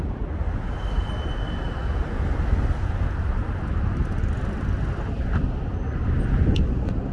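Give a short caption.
Steady, loud rush of traffic on a busy multi-lane highway.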